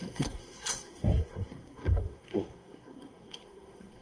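Handling noise on a bass boat as a lip-grip fish scale is readied: a sharp click about a second in, then a few dull knocks and thumps over the next couple of seconds, then quiet.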